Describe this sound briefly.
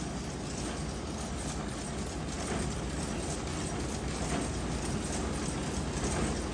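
Jute weaving looms running in a mill hall, a loud, steady, dense mechanical clatter with a continuous low hum underneath.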